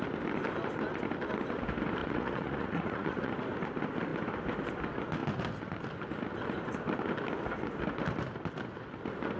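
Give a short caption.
Large aerial fireworks display: a dense, continuous barrage of shell bursts and crackling, with sharper bangs standing out now and then.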